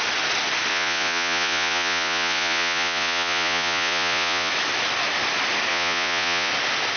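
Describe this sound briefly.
Steady rushing and splashing of a small waterfall spilling over rocks into a pool of water.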